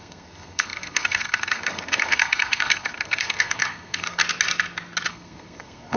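LEGO plastic parts clicking and rattling rapidly as a LEGO-built lock is handled and its Technic beam mechanism worked by hand, in two runs of quick clicks, then a soft knock near the end.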